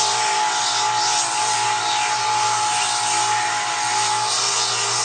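Belt grinder with a 40-grit zirconia belt grinding a steel knife blade: a steady motor hum and high whine under the hiss of the belt cutting metal. The whine stops about four and a half seconds in while the grinding hiss goes on.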